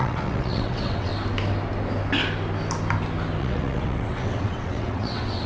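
Plastic spatula stirring a thin semolina batter in a bowl, with a few light knocks against the bowl, over a low steady hum. Small birds chirp faintly now and then.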